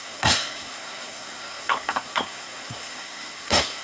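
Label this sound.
stone hammer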